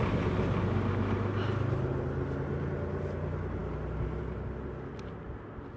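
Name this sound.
car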